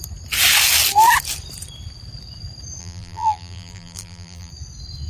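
A monkey biting into and crunching green fruit, one loud crunch about a second in, with a few short falling chirps and a steady high-pitched drone behind.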